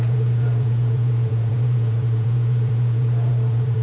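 A steady low hum, unchanging throughout, with a fainter higher tone above it.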